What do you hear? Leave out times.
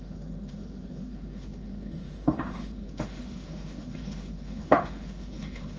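Kitchen utensils and dishes clinking and knocking during baking prep, about eight separate knocks at irregular moments, over a steady low background hum.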